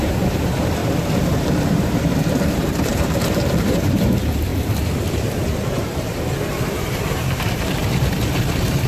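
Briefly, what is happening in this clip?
Ryko SoftGloss XS rollover car wash's spinning cloth brushes scrubbing and slapping across the car along with water spray, heard from inside the car's cabin as a steady low rumble.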